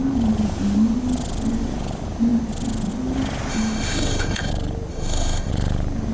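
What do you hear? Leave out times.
Cat purring steadily up close while being stroked, the purr swelling and easing with each breath.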